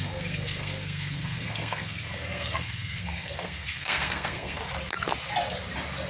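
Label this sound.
pliers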